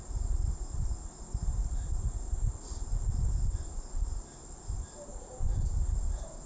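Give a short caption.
Steady high insect chirring with a fine, fast pulse that goes on throughout, over irregular low bumps and rumbles.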